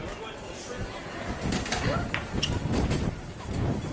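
Indistinct voices of passers-by mixed with general outdoor background noise and a low rumble, no single voice clear enough to make out.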